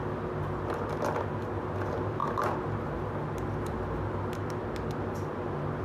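Light clicks and taps of small plastic toy kitchen utensils being picked up and handled, loudest around two and a half seconds in, over a steady low hum.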